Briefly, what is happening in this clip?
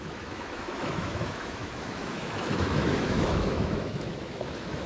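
Sea waves surging and washing against a rocky shoreline, the rush swelling and easing several times, with wind on the microphone.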